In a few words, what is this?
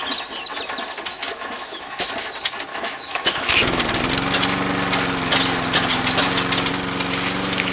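model engine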